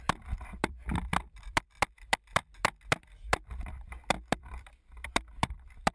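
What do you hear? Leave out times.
Hockey stick blade tapping a ball back and forth in quick stickhandling.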